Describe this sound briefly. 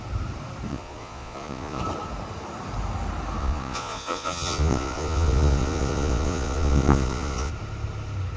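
Scion FR-S's 2.0-litre flat-four boxer engine starting, running as the car pulls forward out of a garage, and getting louder as it nears.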